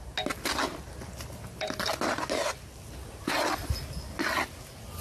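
Metal spatula and ladle scraping and clinking against a large metal cooking pot while tossing cooked rice, in a series of separate strokes with short pauses between them.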